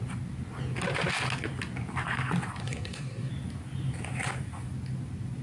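Crinkly rustling of paper wrapping and a cardboard shoebox being handled, in several short bursts, over a low steady hum.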